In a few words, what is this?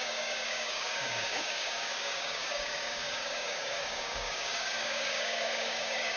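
hair dryer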